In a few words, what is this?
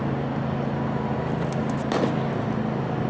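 catcher's mitt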